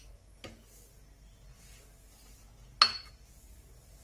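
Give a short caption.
A metal spoon clinking and tapping against kitchen containers while ingredients are spooned toward a blender jar.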